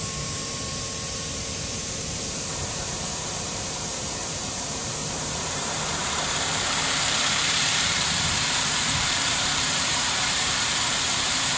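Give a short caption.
Averex HS-630i high-speed horizontal machining center running: a steady hiss over a machine hum made of a few steady tones.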